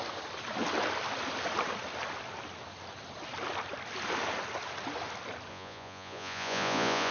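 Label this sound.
ocean waves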